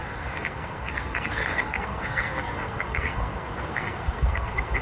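Mallards calling faintly: an irregular run of short calls, several a second.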